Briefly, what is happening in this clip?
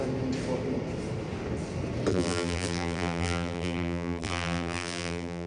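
Dune sand being hand-mixed with water: a mixing tool scraping and clattering against its container.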